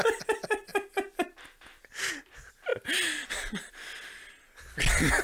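Men laughing: a quick run of pitched laugh pulses during the first second and a half, then breathy, wheezing laughs and a loud burst of laughter or gasp near the end.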